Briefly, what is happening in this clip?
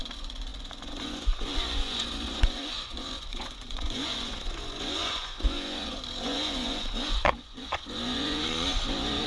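A racing engine revving hard.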